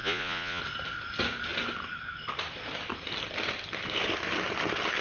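Plastic instant-noodle packets and seasoning sachets crinkling and crackling as they are handled, with scattered small clicks.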